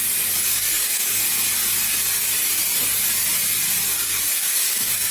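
Aerosol can of colourless water-repellent impregnation spraying onto umbrella fabric in one long, steady hiss.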